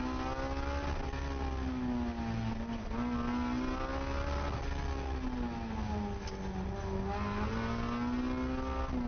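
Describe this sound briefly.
Honda K-series four-cylinder engine of a K-swapped Mazda Miata, heard from inside the cabin, revving high and rising and falling again and again with the throttle through an autocross course.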